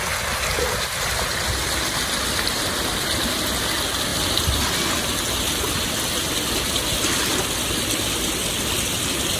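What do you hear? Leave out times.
Small snowmelt brook running over rocks.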